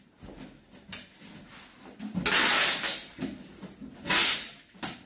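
Packing tape being pulled off the roll to seal a cardboard box, in several rips; the longest and loudest comes about two seconds in, and another about four seconds in.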